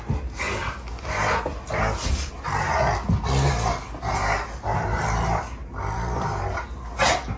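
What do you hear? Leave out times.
Rottweilers play-fighting: repeated growling, with many short knocks and scuffles from their bodies and jaws throughout.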